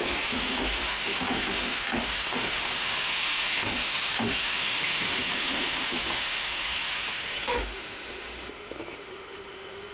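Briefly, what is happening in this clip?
Skin-on chicken thighs sizzling in hot oil in a nonstick frying pan, with clicks of tongs moving the pieces. Before the frying starts there are a few quiet knife cuts through green pepper on a cutting board. The sizzle ends with a sharp knock and drops to a quieter background.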